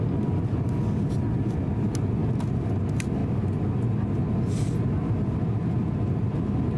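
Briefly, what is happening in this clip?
Steady cabin noise inside an Airbus A350-900 airliner on approach: an even, deep rumble of engine and airflow. A faint steady whine runs through it, with a few brief clicks.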